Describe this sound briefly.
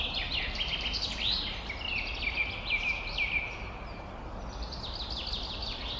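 Small birds singing in repeated bouts of fast, chattering high notes.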